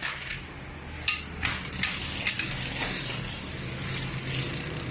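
Small metal fittings from a diesel injection pump clinking against a steel parts bowl and the pump body: a handful of sharp clicks and taps, most in the first three seconds, over a steady low hum.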